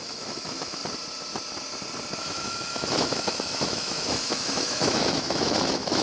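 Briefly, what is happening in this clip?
Suzuki V-Strom motorcycle on the move: a steady rush of wind and road noise with the engine underneath.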